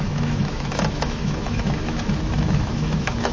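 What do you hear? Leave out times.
Rain falling in a thunderstorm: a steady low rumbling wash with scattered sharp drops ticking close by.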